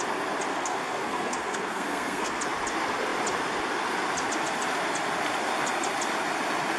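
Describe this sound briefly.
Steady rush of a creek's white water below the trail, with runs of short, high-pitched chirps over it.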